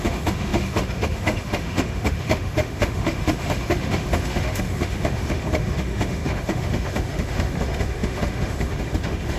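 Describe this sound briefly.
Steam engine exhaust chuffing in a fast, steady rhythm of beats with a hiss of steam.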